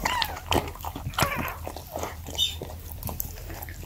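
Corgi mother licking and chewing at her newborn puppy to clean it just after birth: faint, wet smacking and clicking mouth sounds, with a short high squeak a little past halfway.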